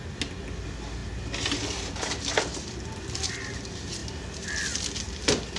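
Handling noise: the glue gun's cord and a plastic bag of glue sticks rustle and knock against the table a few times over a low steady hum, with the sharpest knock near the end. Two faint short chirps come in about the middle.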